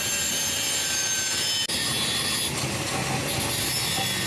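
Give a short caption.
A hand-held block scraping over the exposed metal header plate of a radiator core, a steady rubbing sound with a few short breaks.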